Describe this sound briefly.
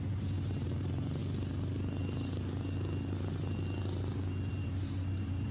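Heavy diesel engines of an asphalt paver and a dump truck running steadily. Over them, a back-up alarm sounds evenly spaced high beeps.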